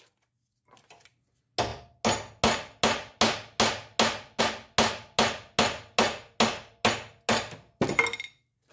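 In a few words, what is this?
hammer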